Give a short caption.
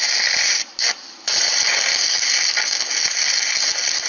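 Stick (arc) welding on steel.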